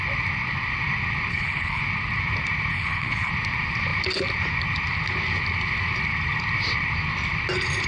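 Two sharp knocks from a thermos and its cup being handled, a louder one about halfway through and a fainter one near the end, over a steady low background hum.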